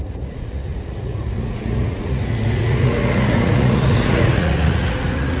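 A motor vehicle passing by: its engine and road noise swell to a peak about three and a half seconds in, then fade.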